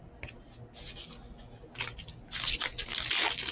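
Foil wrapper of a Panini Mosaic Baseball card pack crinkling and tearing open in a dense rustle from about two and a half seconds in, after a few light clicks of cards being handled.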